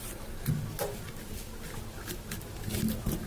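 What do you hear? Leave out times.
Scattered light clicks and taps of a small plastic aquarium air pump being handled and turned over.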